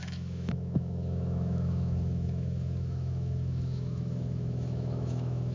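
A single sharp crack at the very start from a Ruger Targis Hunter Max air-rifle shot at a tin can, followed by two faint ticks about a second in. A steady low mechanical hum runs underneath throughout.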